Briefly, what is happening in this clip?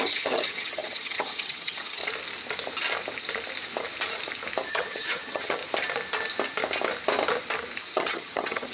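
Chopped garlic sizzling in hot vegetable oil in a wok, with a steady hiss. A metal spoon scrapes and knocks against the pan again and again as the garlic is stirred, frying until slightly brown.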